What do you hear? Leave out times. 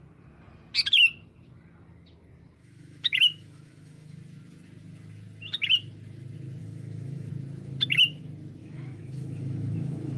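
Male sooty-headed bulbul (kutilang) calling.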